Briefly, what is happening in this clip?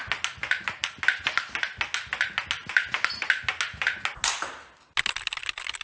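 Table tennis ball in a fast rally: rapid clicks of paddle strikes and bounces on the table.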